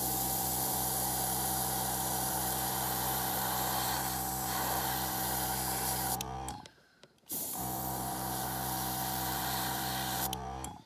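Master Airbrush G22 spraying paint, a steady hiss of air over the even hum of the air compressor that drives it, in two long runs with a short break a little past halfway.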